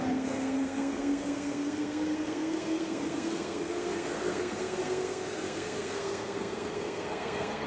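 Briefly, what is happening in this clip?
JNR 201 series electric train with armature chopper control pulling away from a station. Its motor whine rises steadily in pitch as the six-car train gathers speed, over the rumble of wheels on rail.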